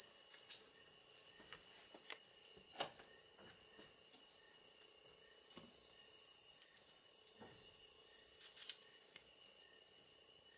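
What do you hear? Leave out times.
Steady, high-pitched insect chorus droning without a break.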